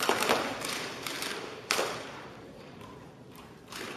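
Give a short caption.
BB guns firing along a competition firing line, likely Daisy 499B Champion spring-air rifles: about seven sharp shots at uneven intervals, some close together, each echoing in a large hall.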